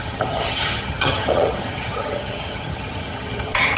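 A metal ladle stirring simmering curry in an aluminium pot, with a few scattered clinks against the pot, then a quick cluster of knocks about three and a half seconds in.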